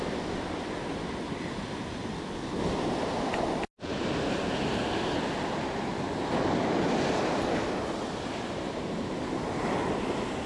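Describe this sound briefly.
Shore-break surf washing up and draining back over a sandy beach in steady swells, with wind buffeting the microphone.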